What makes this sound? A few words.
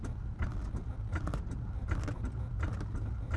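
floor jack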